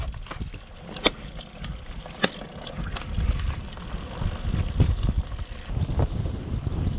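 Wind buffeting the microphone of a road cyclist's helmet camera as the bike rolls downhill, a low gusty rush that rises and falls. Two sharp clicks stand out, a little over a second apart.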